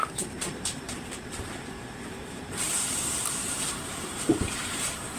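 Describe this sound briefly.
A spatula stirring and scraping a shredded chicken filling around a stainless steel mixing bowl.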